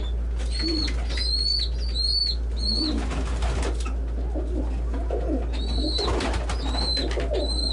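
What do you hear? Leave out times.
A young pigeon squab giving repeated thin, high begging peeps in quick runs of two or three, with low cooing from adult pigeons underneath.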